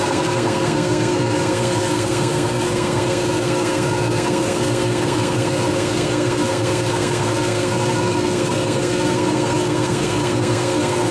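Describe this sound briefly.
Lathe running steadily, spinning a resin pen blank while a sanding pad is held against it; a constant motor hum with a few steady tones that doesn't change.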